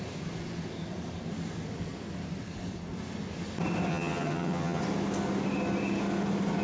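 Keihan electric train running at a station platform. About four seconds in the sound gets suddenly louder, and a steady low hum with short higher tones over it carries on from there.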